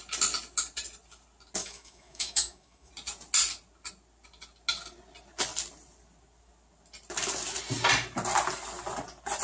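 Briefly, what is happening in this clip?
Scattered clicks and light scrapes of a graphics card and computer chassis parts being handled.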